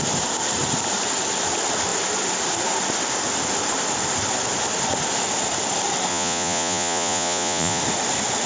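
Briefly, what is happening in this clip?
Madakaripura waterfall: a steady rush of water pouring down the cliffs and splashing onto the rocks and pool below, heard close up in its spray.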